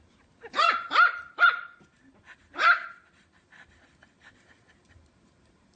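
Yorkshire Terrier puppy yapping in play: three quick high-pitched barks about half a second in, then one more a second later.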